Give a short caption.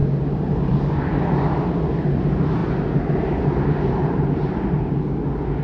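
Boeing 787-9's Rolls-Royce Trent 1000 turbofans running at taxi power as the airliner rolls past: a steady low hum under broad jet noise, with a slow, sweeping swish in the upper noise as it passes.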